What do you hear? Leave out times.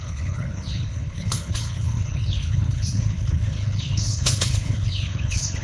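Forest ambience: a steady low rumble of wind or handling on the microphone, with birds giving repeated short, high, falling chirps over a thin steady high tone. A few sharp clicks are spread through it.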